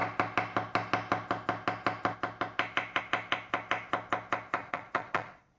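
Chef's knife rapidly slicing a pickled cucumber on a thick round wooden chopping board, each stroke knocking the blade on the wood in an even rhythm of several strokes a second. The chopping stops near the end.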